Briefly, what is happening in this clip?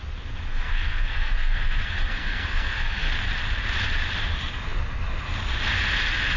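Wind buffeting the microphone of a camera on a bicycle moving at speed downhill, a constant low rumble.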